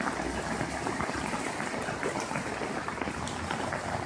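Heavy rain falling: a steady, dense patter of drops.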